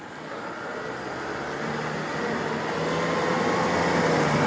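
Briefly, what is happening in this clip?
A motor vehicle approaching.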